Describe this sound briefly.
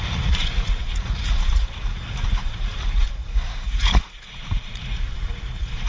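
Mountain bike descending a dusty dirt trail at speed: wind buffeting the rider's action-camera microphone in a steady rumble.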